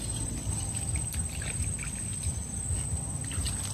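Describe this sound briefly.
A steady, high-pitched insect buzz, with a few faint, scattered ticks and clicks over a low rumble.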